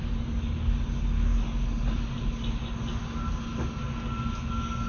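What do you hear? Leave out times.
Steady indoor room noise.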